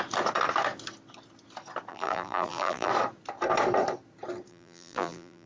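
Plastic clicking and rattling as a Ubiquiti Nanobeam M5 antenna's plastic mounting bracket is twisted loose and taken off the back of the dish, in several irregular bursts of clicks with a single click near the end.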